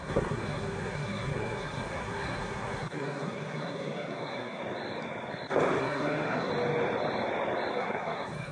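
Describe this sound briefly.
A faint, drawn-out moan heard several times over a steady background hiss.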